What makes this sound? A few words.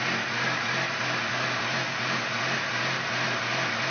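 motorcycle engine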